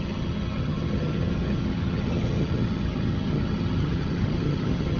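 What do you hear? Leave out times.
A sport motorcycle's engine cruising steadily at about 55 to 70 km/h, heard from the rider's seat under heavy wind noise on the microphone.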